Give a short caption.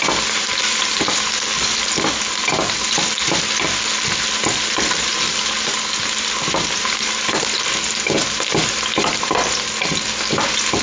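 Chopped onions sizzling in hot vegetable oil in a metal pot over medium heat as they soften, with a utensil scraping and clicking against the pot while stirring them.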